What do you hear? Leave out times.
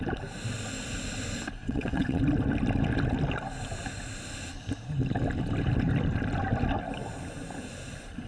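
Scuba diver breathing through a regulator, heard underwater through a camera housing.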